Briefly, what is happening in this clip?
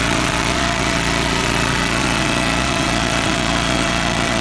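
Forklift engine idling steadily, its pitch holding even with no revving.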